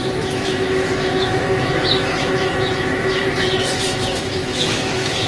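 Polar bear cub humming steadily while suckling from its mother: the even, pitched nursing hum that bear cubs make at the teat. Short high chirps come and go over it.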